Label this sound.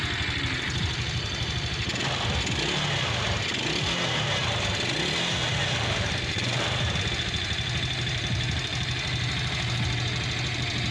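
motorcycle engine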